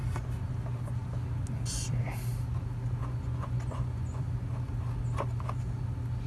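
Small scattered metal clicks and taps as a scooter mirror stem and its threaded adjuster are turned by hand in the windshield mount, with one brief scrape a little over one and a half seconds in. A steady low hum runs underneath.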